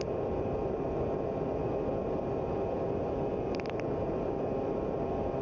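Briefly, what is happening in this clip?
Camera drone's motors and propellers humming steadily with a few steady whining tones, and short clicks scattered through.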